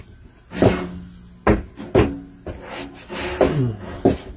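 A few sharp knocks and clunks of objects being handled and set down, about four in all, with the loudest near the end.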